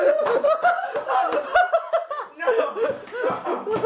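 A young man laughing loudly in quick repeated bursts.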